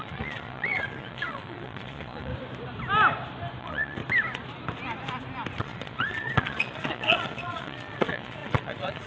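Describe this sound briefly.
Distant shouts and calls from players during an outdoor basketball game, with a basketball bouncing on the hard court from time to time. A steady low hum runs underneath.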